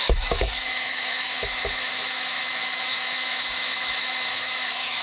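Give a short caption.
Heat gun running steadily with a whining fan, blowing hot air onto heat-shrink tubing over the cable joint, with a few knocks from handling.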